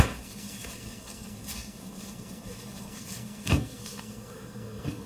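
Two light knocks from hands handling a smartphone, about three and a half seconds apart, over a faint steady hum.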